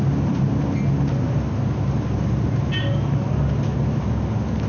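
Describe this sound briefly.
City bus engine running and road noise heard from inside the bus as it drives, the engine hum shifting in pitch.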